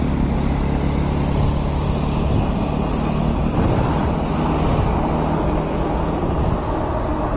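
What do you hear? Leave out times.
Steady motor vehicle engine drone mixed with road noise, its pitch wavering slightly.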